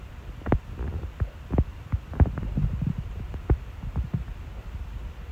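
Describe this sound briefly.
Low steady hum with irregular soft taps and thumps.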